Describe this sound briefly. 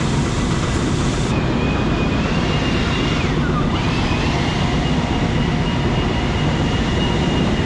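Farm machinery engine running steadily at one constant, loud level.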